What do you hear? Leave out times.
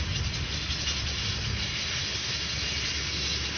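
Freight train of steel tank cars rolling slowly past, its wheels clicking over the rail joints, with a faint high wheel squeal at times.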